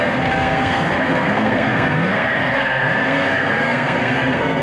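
Several racing snowmobiles running hard together on a snowcross course, their engines revving up and down in pitch as they race past.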